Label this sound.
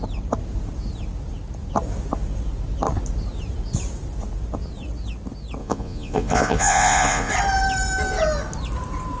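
rooster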